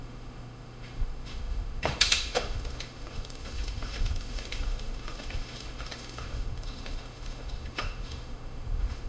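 Sky Hook crane's hand winch being cranked to lower a cast iron fixture plate hanging in a sling, with scattered light clicks, a sharp knock about one and a half seconds in and a smaller one near the end.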